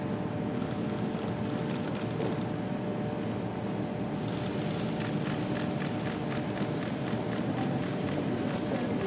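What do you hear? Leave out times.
Steady street noise with a low engine hum from a waiting vehicle, under faint background voices.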